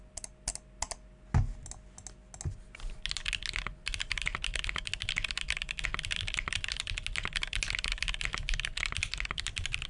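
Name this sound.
mechanical keyboard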